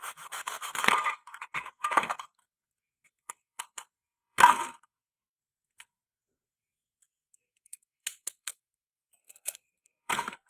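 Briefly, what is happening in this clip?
Toy cutting set.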